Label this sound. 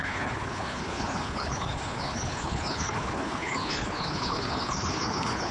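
bird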